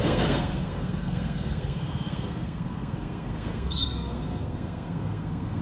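Low, steady rumble of a running motor vehicle engine, with a brief high tone about three and a half seconds in.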